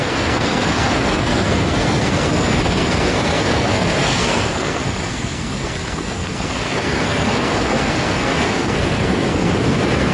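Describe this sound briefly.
Ocean surf breaking on the beach.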